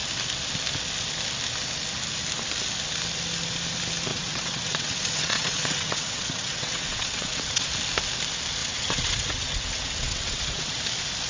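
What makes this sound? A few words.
steak sizzling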